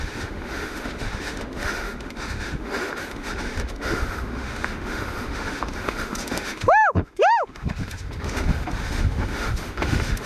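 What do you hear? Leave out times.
Mountain bike rattling and clattering over a rocky trail at speed, with steady wind noise on the camera microphone. Three short rising-and-falling squeals cut through.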